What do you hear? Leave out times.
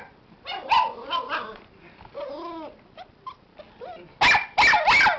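A black-and-tan puppy barking in sharp, short barks.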